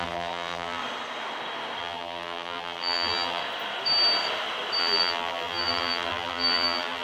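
Reversing beeper of a radio-controlled model construction vehicle, starting about three seconds in with short high beeps a little more than once a second. Under it runs a steady rushing background.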